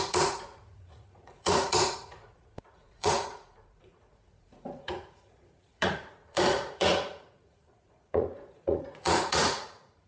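A mallet knocking a freshly glued black walnut panel tight along its clamped tongue-and-groove joint: about fifteen sharp wooden knocks, mostly in twos and threes, each ringing briefly.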